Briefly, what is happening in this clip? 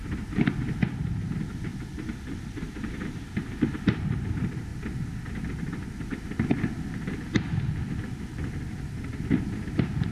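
Distant fireworks display.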